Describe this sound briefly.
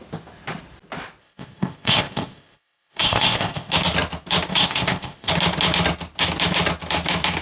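Olivetti Lettera 33 portable manual typewriter being typed on.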